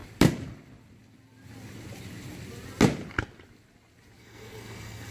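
Aerial firework shells bursting: two sharp bangs half a second apart right at the start, then two more about two and a half seconds in. A rushing noise rises and falls between the pairs.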